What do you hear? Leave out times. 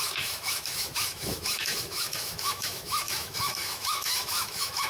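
Hacksaw cutting through a crimped copper cable lug by hand.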